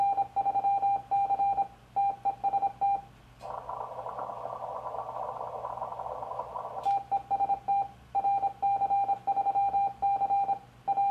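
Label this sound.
radio transceiver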